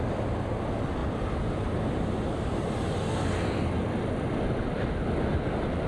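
Wind rushing and buffeting over the microphone of a motorcycle riding at highway speed, with the motorcycle's engine running steadily underneath.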